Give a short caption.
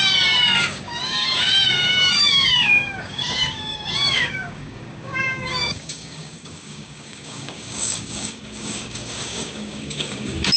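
A litter of month-old kittens meowing over one another, many short high calls that rise and fall, begging for food at dinner time.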